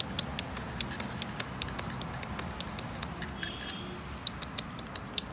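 Metal tweezers clicking sharply as they pinch ticks out of a dog's ear, quick light clicks about five a second.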